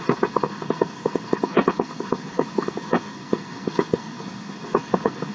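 Paintbrush dabbing and stroking on a stretched canvas: a string of faint, irregular light taps and scratchy ticks.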